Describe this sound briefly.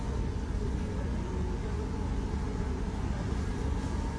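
A heavy vehicle engine running steadily.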